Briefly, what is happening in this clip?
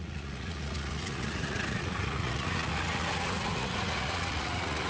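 Passenger train hauled by a diesel-electric locomotive passing at speed. The locomotive's low engine drone builds as it nears.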